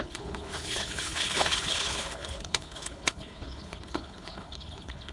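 Metal roasting pan scraped across the stone floor of a wood-fired oven as it is pushed in. The scrape starts about half a second in and lasts over a second, and two sharp clicks follow about half a second apart.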